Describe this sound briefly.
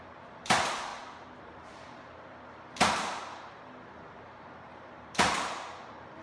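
Senco cordless 18-gauge brad nailer firing brads into wooden window trim.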